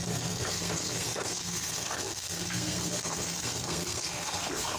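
A metal spatula stirring whole green chillies as they dry-roast without oil in a kadhai: a steady hiss with light scrapes against the pan now and then.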